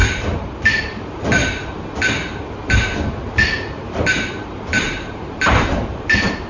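A mobile-phone metronome app ticking a steady beat, about three clicks every two seconds, with the thud of feet stepping up onto and down from a chair in time with it, pacing a three-minute step test. The heaviest footfall comes about five and a half seconds in.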